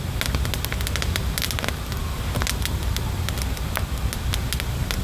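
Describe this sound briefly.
Wood campfire crackling, with irregular sharp pops over a low steady rumble.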